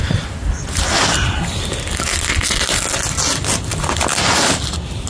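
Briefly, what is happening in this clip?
Razor knife slicing and tearing open clear plastic wrapping.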